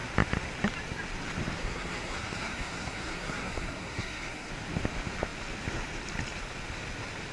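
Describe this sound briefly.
Kayak paddle strokes splashing and dripping, with water lapping against the hull.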